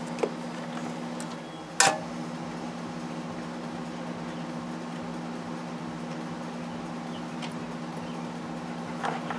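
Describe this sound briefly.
Steady low machine hum, with a few light clicks and knocks scattered through it.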